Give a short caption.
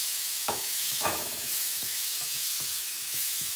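Diced tomatoes, chillies and browned onions sizzling in oil in a nonstick frying pan while a wooden spatula stirs them, scraping and tapping the pan.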